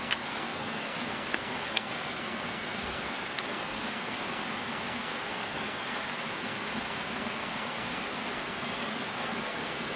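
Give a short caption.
Rain pouring steadily onto a street, a dense even hiss, with a few sharp ticks of drops striking something nearby.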